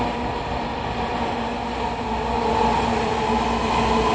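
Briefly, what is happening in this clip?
MARTA heavy-rail subway train approaching through the tunnel and pulling into an underground station platform, its rumble growing steadily louder.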